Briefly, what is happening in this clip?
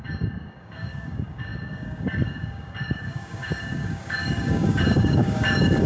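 Amtrak's Crescent, led by an ACS-64 electric locomotive, passes at speed with a loud rumble of wheels on rail and rushing air, while an NJ Transit bi-level push-pull train draws into the station with a bell ringing in regular strokes.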